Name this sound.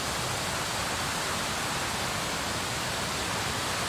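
wind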